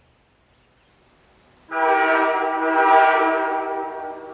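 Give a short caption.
Nathan AirChime K3L three-chime train air horn with a sand-cast bell set, blown in full chord.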